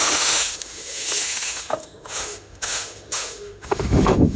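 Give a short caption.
Dry moringa leaves crackling and rustling as they are handled into a glass grinder jar.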